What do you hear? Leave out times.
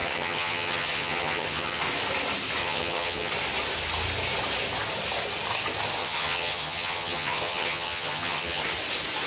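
Heavy rain falling steadily: a dense, even hiss of downpour with fine scattered drop ticks.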